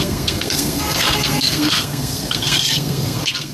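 A metal ladle scrapes and clanks against a large steel wok in quick, irregular strokes as shredded cabbage and vegetables are stir-fried for chow mein. The vegetables sizzle in the hot pan underneath.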